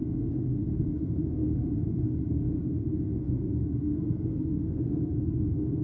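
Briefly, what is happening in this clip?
Boeing 737-800 cabin noise on the approach: the steady low rumble of airflow and the CFM56-7B engines, with a faint steady high tone above it.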